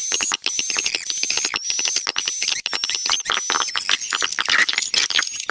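Swiftlet lure-call recording played back: dense rapid clicking with a high, slightly falling chirp repeated about twice a second. It is a 'tarik' (attracting) call mixed with a roosting call, used to draw swiftlets into a nesting house.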